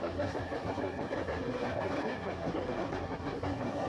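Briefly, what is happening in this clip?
Passenger coach running on jointed track, heard from inside the train: a continuous rumble of wheels on rail with the repeated clickety-clack of the rail joints.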